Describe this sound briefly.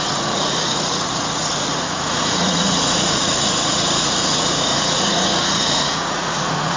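A Red Roo SHP400 stump grinder's Kohler petrol engine running at working speed while its cutter wheel grinds through a date palm stump, throwing out chips. The sound is a continuous engine drone mixed with grinding, dipping slightly in level a few times.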